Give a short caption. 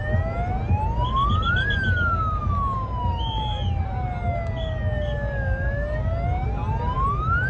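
A siren wails with a slow up-and-down sweep.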